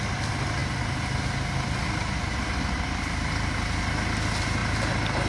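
Hyundai Terracan SUV's engine running low and steady as it creeps down a steep dirt slope.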